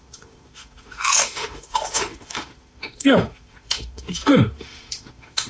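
A person chewing a crunchy tortilla chip with dip, a run of crunches starting about a second in, with a short "yeah" midway.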